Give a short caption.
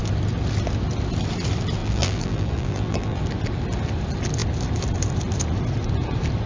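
A beaver kit chewing and tearing at leafy plants close up, with irregular crunchy clicks and crackles in clusters over a steady low rumble.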